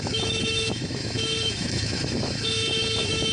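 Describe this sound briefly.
Motorcycle horn sounding in about five short toots.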